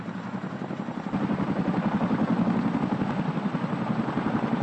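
Boeing CH-47 Chinook tandem-rotor helicopter hovering: the rapid, rhythmic beat of its two rotors, growing louder about one and a half seconds in.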